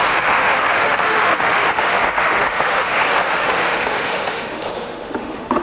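Audience applauding, a dense patter of many hands clapping that dies away over the last couple of seconds. One brief sharp knock stands out about five and a half seconds in.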